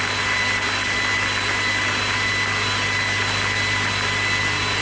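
Steady hiss and low mains hum of an old broadcast audio line, with faint steady high tones and no change throughout.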